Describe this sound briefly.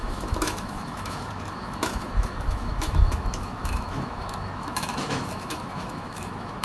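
Thin bamboo strips clicking and ticking irregularly as they are hand-woven into a plaited basket base.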